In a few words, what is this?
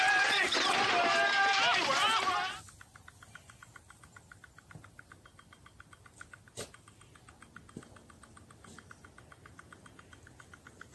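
voice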